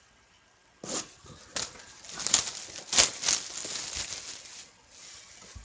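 Hands opening a sealed box of hockey cards: the plastic shrink-wrap crinkling and tearing and the cardboard rustling, in short bursts and then a longer crackling stretch with two sharp snaps about two and a half seconds in.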